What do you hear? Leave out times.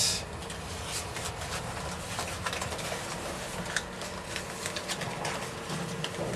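Lift car ambience.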